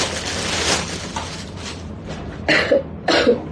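A woman with a cold coughs twice, about half a second apart, near the end. Before that, plastic packaging rustles.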